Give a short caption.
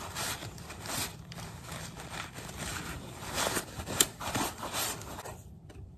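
Plastic scraper smoothing fresh caulk into a wall corner.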